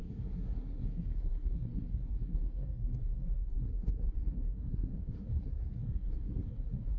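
Car cabin noise while driving at speed: a steady low rumble of the engine and tyres on the road, with a few faint ticks.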